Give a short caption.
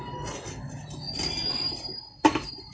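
A mechanic's hands handling a scooter tyre, inner tube and steel wheel rim: rubber rubbing and several knocks and clicks.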